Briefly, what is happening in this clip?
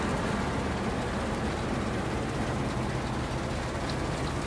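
New Holland combine harvester running as it cuts standing wheat: a steady drone of engine and machinery.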